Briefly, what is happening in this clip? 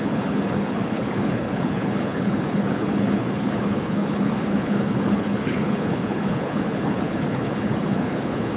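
Steady room noise: an even hiss with a constant low hum and no distinct events.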